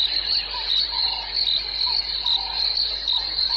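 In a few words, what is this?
insects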